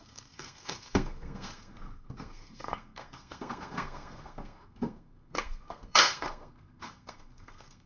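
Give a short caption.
Hockey card pack wrappers being torn open and crinkled by hand: irregular rustling broken by several short, sharp rips.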